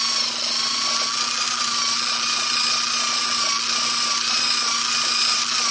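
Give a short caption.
Electric angle grinder fitted with a wool buffing pad running at speed.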